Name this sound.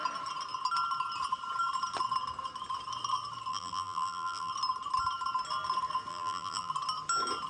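sheep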